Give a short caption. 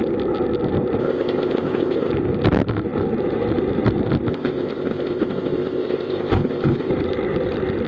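Wind and road noise on a camera riding on a road bicycle at speed: a steady rumble with scattered sharp clicks and knocks.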